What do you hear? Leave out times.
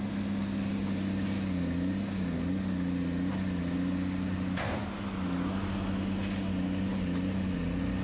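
Heavy diesel engine running steadily while a dump truck tips a load of sand, its pitch dipping briefly a few times.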